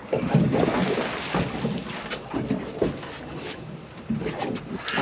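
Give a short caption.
Sea water slapping and sloshing against the hull of a drifting fibreglass boat, in short irregular splashes and knocks.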